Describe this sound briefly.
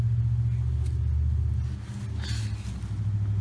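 Low engine rumble of a nearby motor vehicle.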